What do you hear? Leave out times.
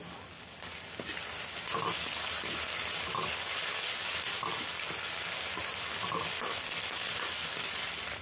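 Scrambled egg, tomato and onion sizzling as they fry in an iron kadai, stirred with a steel spoon that scrapes and knocks against the pan.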